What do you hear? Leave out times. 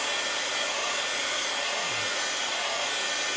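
Handheld embossing heat gun running steadily, a constant whir with a few thin whining tones, as it melts clear embossing powder on a paper tag.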